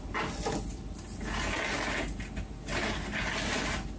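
Paper basket shred rustling and crinkling in short spells as it is tucked by hand into the gaps around a cup in a drink holder.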